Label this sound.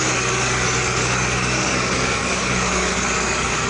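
truck engine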